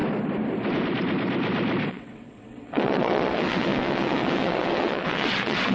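Rapid machine-gun fire on an old film soundtrack, a continuous clatter that breaks off for under a second about two seconds in, then resumes.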